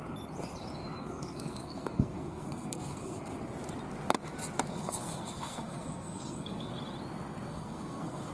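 Steady outdoor background noise with a few faint bird chirps, and a few sharp knocks from the camera being handled.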